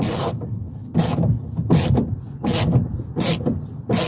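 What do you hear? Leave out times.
Ratchet with a 10mm socket tightening the nut that clamps the window glass to the power window regulator, done up only snug so as not to crack the glass. Some handling knocks.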